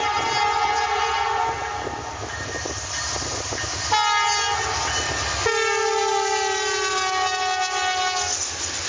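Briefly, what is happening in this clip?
Freight locomotive's air horn sounding two long blasts.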